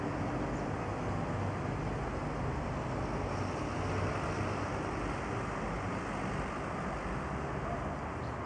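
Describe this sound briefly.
Steady city road traffic: a continuous wash of vehicle engines and tyres.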